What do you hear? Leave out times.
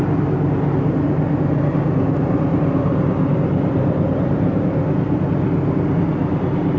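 Steady low engine drone with a constant hum that holds unchanged throughout.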